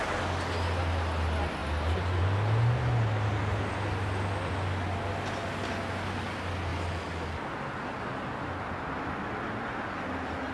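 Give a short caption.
Road traffic with a car engine running at low revs.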